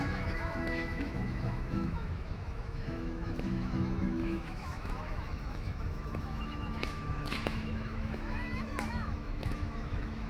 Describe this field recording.
on the grass, A group of people is the voice of a rope thrown to fight, There are people singing nearby, Binaural recording, Zoom H6+ Soundman OKM II